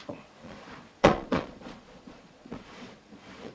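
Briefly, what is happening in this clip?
Objects being handled and set down on a coffee table and sofa: a series of knocks and clunks with rustling.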